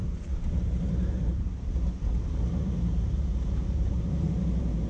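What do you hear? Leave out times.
1994 Chevrolet Camaro Z28's 5.7-litre V8 running under throttle, its revs rising and falling, as the driver tries to drive the car out where a tire is stuck.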